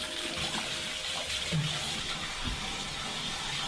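Bathroom sink tap running steadily, the water splashing over hands being washed under it.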